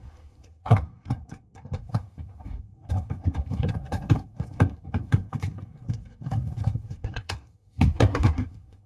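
Irregular clicks, rattles and knocks of small metal hand tools: a T15 Torx bit being fitted and a screwdriver turning out a screw from a dishwasher's plastic pump cover.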